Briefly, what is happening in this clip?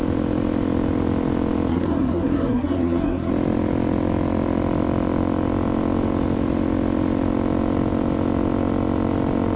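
Suzuki DR-Z400SM's single-cylinder four-stroke engine running at a steady cruise.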